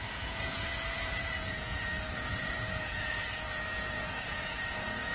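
Electric car polishing machine running steadily on the paint during compound rubbing, with a high whine over a low rumble; the whine drifts slightly in pitch as the pad is worked over the panel.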